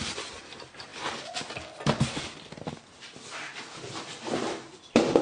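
Cardboard box and a metal-bodied vacuum clamp unit being handled during unpacking: rustling and scraping of cardboard, a few knocks, and the loudest thud with a scrape near the end as the unit is moved onto the wooden bench.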